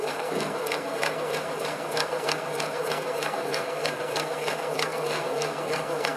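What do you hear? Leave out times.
Domestic sewing machine running steadily in free-motion quilting: a motor hum under a quick, even ticking of the needle and free-motion foot stitching through the quilt.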